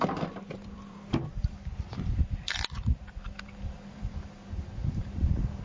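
A few clicks and knocks of items being handled, then a soda can snapped open with a short, sharp hiss near the middle.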